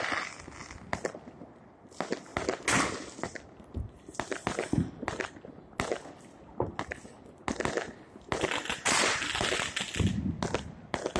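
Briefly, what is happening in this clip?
Fireworks going off.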